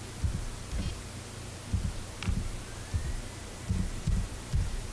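Typing on a computer keyboard, heard mostly as about ten dull, low thumps at an uneven pace, a few with a short sharp click.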